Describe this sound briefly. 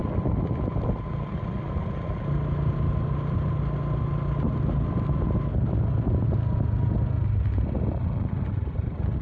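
Motorcycle engine running at a steady cruise, heard from the rider's seat.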